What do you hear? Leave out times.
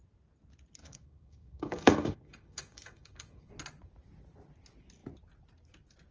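Light clicks and clacks of small metal parts being handled as the throttle linkage is fitted to a bank of individual throttle bodies.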